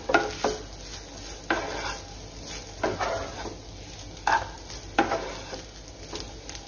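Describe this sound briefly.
Wooden spatula stirring and scraping cooked rice and scrambled egg around a frying pan, in irregular strokes over a faint sizzle from the hot pan. It begins after a brief dead gap.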